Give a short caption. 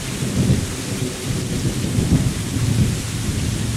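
Thunderstorm at night: low rolling thunder.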